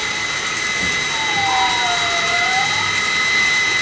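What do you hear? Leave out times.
Motorised sliding door opening at the press of its push button. The drive motor's whine rises as it starts, holds steady while the door travels.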